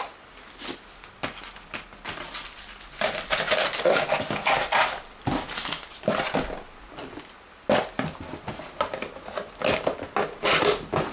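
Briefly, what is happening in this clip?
A cardboard box being handled: card rustling and scraping as the inner box slides into its sleeve, with scattered knocks.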